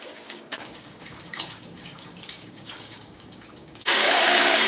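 Soapy hands faintly squishing and rubbing lather over the face, with small wet clicks. About three and a half seconds in, a bathroom sink tap starts running loudly for over a second.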